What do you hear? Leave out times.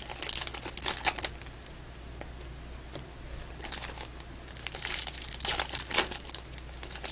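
Foil wrappers of 2021 Panini Contenders football card packs being torn open and crinkled by hand, in irregular bursts of crackling with no steady rhythm.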